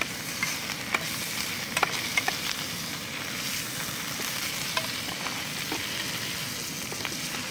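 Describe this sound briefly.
Steak sizzling in butter and thyme in a small metal mess-kit pan on a camp stove, a steady frying hiss. A metal spoon clinks and scrapes against the pan as the butter is spooned over the meat.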